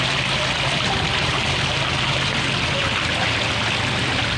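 Steady, even rushing noise of outdoor background sound, with no distinct events.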